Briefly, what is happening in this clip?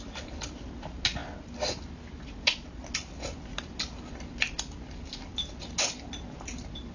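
Close-miked eating of soft, saucy braised fish with chopsticks: irregular wet chewing and mouth clicks, with light clicks of chopsticks on the dish.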